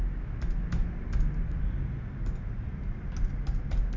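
Typing on a computer keyboard: a series of irregularly spaced keystrokes entering a short control name.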